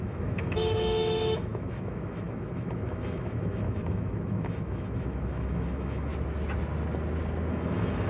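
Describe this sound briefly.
Engine and road noise inside a moving car's cabin, a steady low drone.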